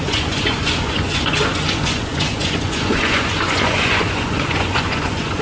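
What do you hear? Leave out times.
Close-miked chewing and wet mouth sounds of someone eating a bagel sandwich, a stream of faint small clicks.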